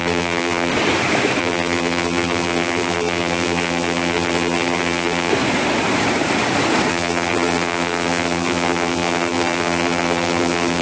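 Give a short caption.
Steady rushing of a muddy flood torrent and debris flow pouring down a hillside, a dense churning water noise.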